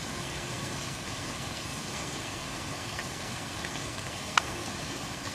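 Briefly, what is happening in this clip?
Steady rain falling during a thunderstorm, an even hiss of rain.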